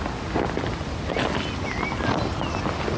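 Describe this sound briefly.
Footsteps on dry grass and stony ground: a handful of irregular crunching steps.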